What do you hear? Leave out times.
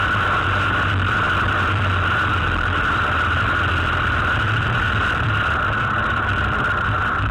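Land Rover 4x4 engine running steadily.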